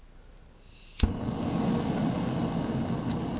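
Hand-held gas torch on a canister being lit: a short hiss of gas, a sharp click about a second in as it ignites, then the flame burning with a steady hiss.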